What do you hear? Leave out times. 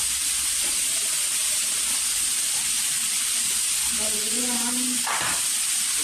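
Food frying in a small pan on the stove, a steady sizzling hiss, as it is stirred.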